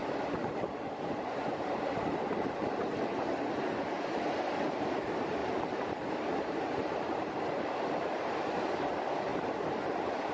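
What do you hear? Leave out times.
Steady running noise of a Thai SRT ordinary passenger train at speed, heard from on board: its wheels rumble on the rails without a break.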